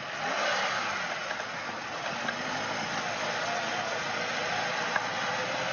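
Lada Niva 4x4 engine running under load as the car is pulled through deep snow on a tow cable. The sound swells about half a second in and then holds steady.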